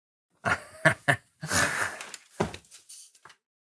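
A man laughing in a string of loud, breathy bursts that begin about half a second in and die away near the end.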